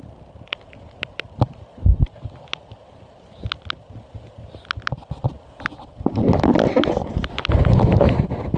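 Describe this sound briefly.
Scattered light clicks.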